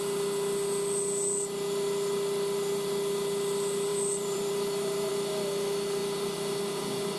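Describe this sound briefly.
Milling machine running steadily with a strong steady hum.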